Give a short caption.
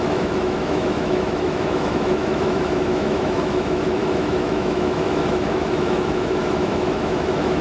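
Diesel-electric locomotive's engine running at a steady droning hum at close range, with no rhythm of wheels on rail joints.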